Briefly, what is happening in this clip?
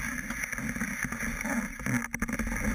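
Snowboard sliding over packed snow, heard through a camera mounted on the board. It makes a loud, steady scraping rumble.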